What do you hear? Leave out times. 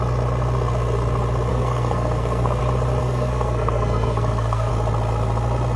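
JCB backhoe loader's diesel engine running steadily, loud and even, with small shifts in engine speed as the backhoe arm works to lever the machine in the sand.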